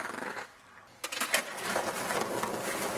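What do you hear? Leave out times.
Skateboard wheels rolling over concrete, broken by several sharp clacks of the board popping and landing, in a run of short cuts where the rolling noise starts and stops abruptly.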